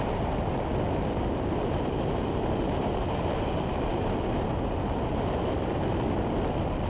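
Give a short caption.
Loud, steady wind rushing over the camera's microphone during paraglider flight.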